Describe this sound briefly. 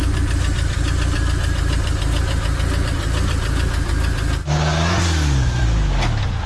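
Off-road jeep's engine running under load as it crawls over rocks.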